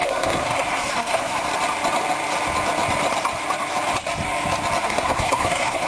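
Vortex Marine Rotary Hoe's hydraulically driven tynes churning steadily through crushed aggregate, the stones rattling and clinking against the steel tool over a continuous mechanical drone.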